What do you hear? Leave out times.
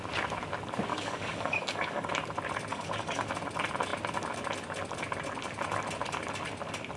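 Red wine and beef broth braising liquid simmering around short ribs in a cast-iron Dutch oven: a faint, steady bubbling with many small irregular pops.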